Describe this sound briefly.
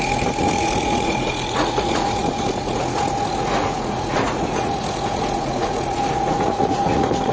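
Narrow-gauge train running, heard as a steady mechanical din with a high, constant whine all the way through.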